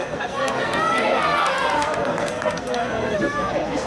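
Shouts and calls from players and spectators at an outdoor soccer match, including one long drawn-out shout about a second in.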